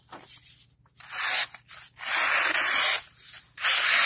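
Steel folding-knife blade (Sanrenmu 7074) slicing through a sheet of paper in three strokes, the middle one the longest, each a crisp rasping hiss. The edge is still cutting paper super, super well.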